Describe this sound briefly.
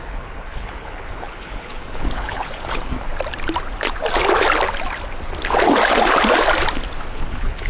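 River water running, broken by several bursts of splashing from a hooked trout thrashing at the surface.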